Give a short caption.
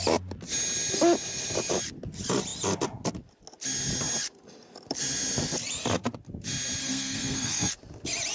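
Cordless DeWalt driver running in several short bursts with gaps between them, driving screws into metal roof valley flashing, with a few clicks and knocks early on.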